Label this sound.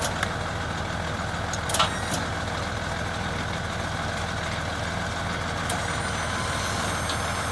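truck engine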